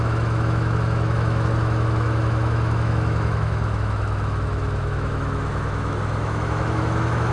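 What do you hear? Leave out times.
Airboat's engine and caged air propeller running with a steady, loud drone.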